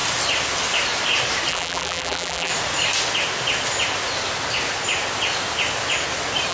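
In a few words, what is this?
insect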